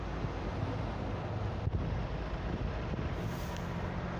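Car engine and road noise heard from inside the cabin while driving, a steady low hum under even rushing noise, with one faint click about halfway through.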